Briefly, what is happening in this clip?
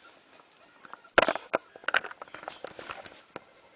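Handling noise from the camera being moved and covered: irregular rustles and clicks.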